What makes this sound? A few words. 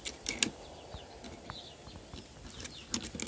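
wire and pliers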